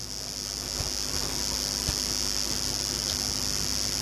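A steady, high-pitched drone of insects, with a faint low hum beneath it and a couple of faint ticks.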